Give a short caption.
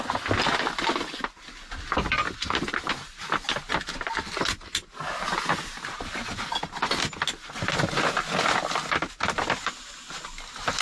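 A large foil sheet crinkling and rustling as it is unfolded, handled and pressed against a log wall.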